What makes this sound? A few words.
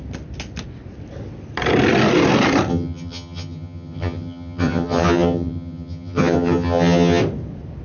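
scraper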